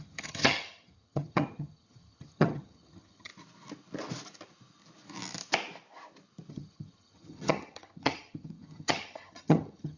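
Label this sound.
kitchen knife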